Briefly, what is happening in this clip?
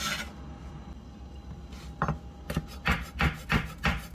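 Chef's knife chopping on a bamboo cutting board: quick, uneven strikes mincing garlic cloves, a short lull.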